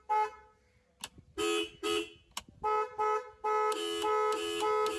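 Car horns, a Minda trumpet horn and a Minda diaphragm horn worked through a two-way switch, sounding in short honks: one near the start, two more after a pause, then a quick run of honks in the second half. Two sharp clicks fall between the honks.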